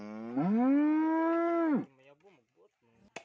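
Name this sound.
animal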